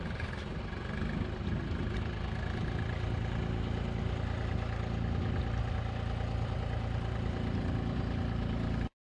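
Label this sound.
engine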